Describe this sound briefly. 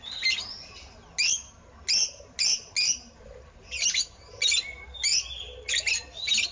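Oriental magpie-robin (kacer) singing in a cage.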